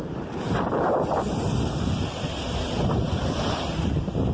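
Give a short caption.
Strong wind buffeting the microphone over waves breaking on the beach.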